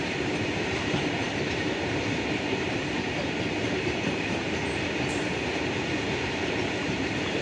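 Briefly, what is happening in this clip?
Goods train of loaded BOXN open coal wagons rolling past at steady speed: a continuous, even noise of steel wheels running on the rails.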